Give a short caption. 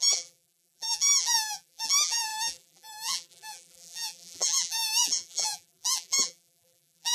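Plush squeaky toy squeaking over and over as a puppy chews on it, in quick runs of high, wavering squeaks separated by short pauses.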